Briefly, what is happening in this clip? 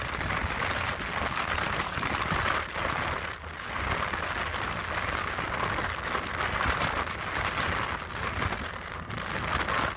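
Powerboat underway at speed: a steady rush of wind and water over the boat, with the engine droning underneath, briefly dropping a couple of times.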